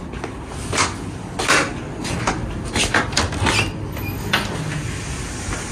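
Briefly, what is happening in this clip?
A heavy wooden door being opened: a series of sharp clicks and knocks from its lever handle and latch.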